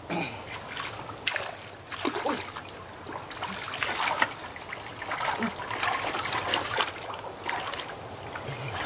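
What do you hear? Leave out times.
Irregular splashing and sloshing in shallow muddy water as hands grope for and grab fish.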